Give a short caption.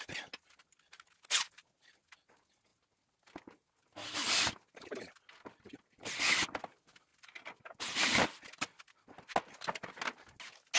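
Handheld electric drill-driver run in many short bursts.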